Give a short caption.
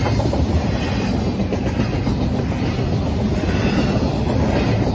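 Double-stack intermodal freight cars rolling past close by: a steady rumble of steel wheels on rail, with the regular clickety-clack of wheels over the rail joints.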